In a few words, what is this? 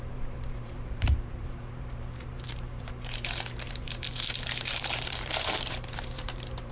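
card pack wrapper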